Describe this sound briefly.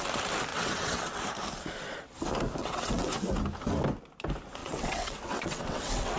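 Crumpled brown kraft packing paper crinkling and rustling as it is pulled out of a cardboard shipping box.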